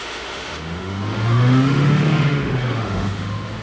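Car engine revving up as the car pulls away, rising from about a second in to its loudest, then settling into a steady hum.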